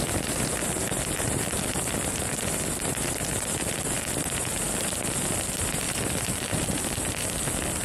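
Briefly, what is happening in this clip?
Wood campfire of upright split logs crackling, with irregular sharp pops over a soft steady hiss of flame. Behind it, a steady high-pitched chirring of grasshoppers runs throughout.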